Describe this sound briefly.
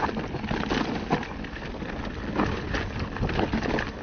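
Electric enduro mountain bike (Lapierre GLP2) riding down a rocky singletrack.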